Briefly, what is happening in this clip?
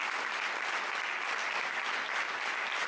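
Audience applauding steadily, a dense crowd of hand claps.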